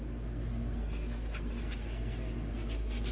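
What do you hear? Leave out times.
A steady low hum with a few faint steady tones, and scattered faint clicks and taps of small parts being handled on the bench.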